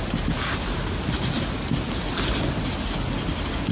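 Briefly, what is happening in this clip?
Medium #5 nib of a Jinhao 250 fountain pen scratching faintly across notebook paper in short, irregular strokes as words are written.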